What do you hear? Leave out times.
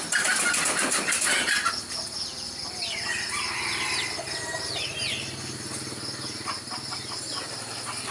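Chickens in a yard.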